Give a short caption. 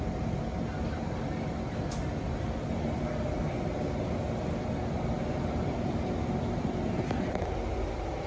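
Steady mechanical hum of a Kawasaki Heavy Industries C151 MRT train car standing at a platform with its doors open.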